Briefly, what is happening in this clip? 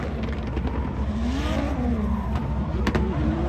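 Drift car engines revving hard, the pitch climbing and falling again and again as the cars slide through the corners, with tyre squeal swelling at times.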